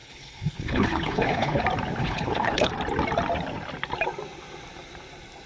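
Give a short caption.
Scuba diver breathing through a regulator underwater.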